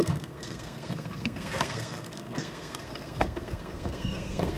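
Wind buffeting the microphone on an open fishing boat, over water lapping at the hull, with a few light knocks.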